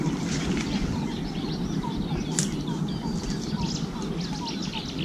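Many birds chirping and calling faintly, with one short call repeating every few tenths of a second, over a steady low rumble.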